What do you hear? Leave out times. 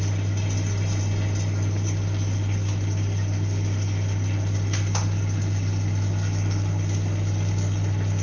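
Aquarium pump humming steadily, with water bubbling at the tank's surface.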